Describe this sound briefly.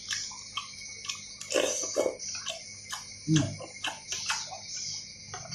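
Close-up eating sounds from a bowl of noodle soup with meatballs: wet chewing and lip smacks as many short clicks.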